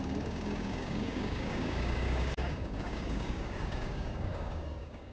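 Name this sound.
motorcycle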